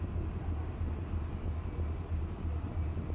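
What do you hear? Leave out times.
A boat's engine running with a steady low drone under a constant rushing noise, unchanged throughout.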